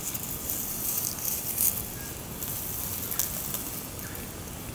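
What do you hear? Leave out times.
Dry leaf litter, twigs and wood chips rustling and crackling in bursts as a hand pulls fibrous strands of debris up from the ground.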